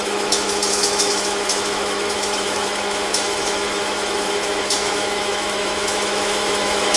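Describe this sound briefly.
Hot-air popcorn popper running with a steady fan hum, with scattered light clicks of unpopped heirloom kernels blown out into the steel bowl: the load of small, light kernels is too little to hold them down, so the air throws them out before they pop.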